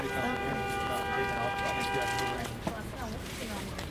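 A vehicle horn holding one long, steady note that cuts off about two and a half seconds in, over street chatter.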